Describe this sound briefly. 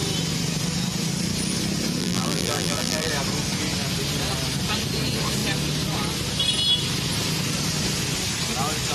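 Steady road-traffic rumble, motorcycles among it, with people talking over it at intervals.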